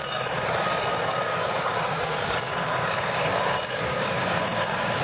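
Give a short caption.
Westland Sea King helicopter hovering, its main rotor and engines giving a steady noise that holds level throughout.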